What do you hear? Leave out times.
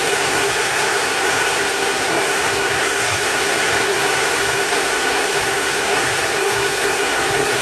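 Belt sander running steadily with a steel knife blade held against the moving belt: a steady motor whine over a grinding hiss.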